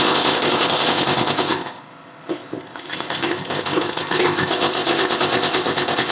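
Domestic sewing machine running a fast, even line of stitches while topstitching a zipper onto cotton fabric. It stops about one and a half seconds in, then starts again a little quieter and runs until shortly before the end.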